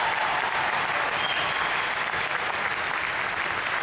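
Large crowd applauding, a steady, dense clapping that carries on without a break.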